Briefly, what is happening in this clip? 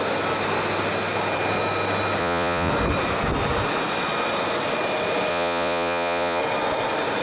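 Bosch canister vacuum cleaner running steadily, a rush of air with a constant high whine over it.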